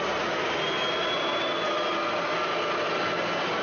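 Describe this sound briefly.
Football stadium crowd applauding and chanting, a loud, dense mass of clapping and voices.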